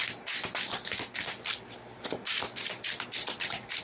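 A deck of tarot cards shuffled by hand, a run of quick, irregular clicks and rustles of card against card.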